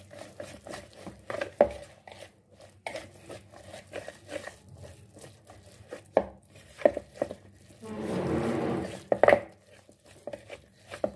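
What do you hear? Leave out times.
Wire whisk stirring gram flour, spices and a little water into a thick batter in a plastic bowl, scraping steadily, with irregular sharp clicks of the whisk against the bowl.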